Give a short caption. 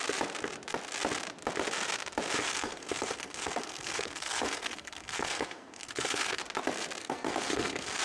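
Fireworks display: a few sharp bangs, a brief lull.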